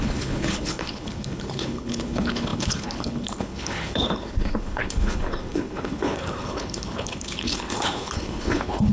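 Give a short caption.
Close-miked eating sounds: wet chewing and lip smacking as curry fried chicken and rice are eaten by hand, with scattered sharp clicks and taps of fingers picking food from a metal tray.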